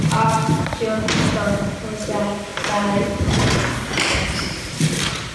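Children's voices speaking in short phrases on a stage, picked up in a large hall, with a sharp knock about four and a half seconds in.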